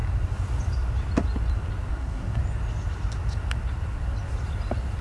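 Outdoor lakeside ambience: a steady low rumble with a handful of sharp clicks scattered through, and faint short bird chirps.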